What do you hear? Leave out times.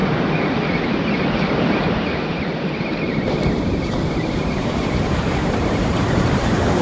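Sea surf washing on the shore, mixed with wind buffeting the microphone.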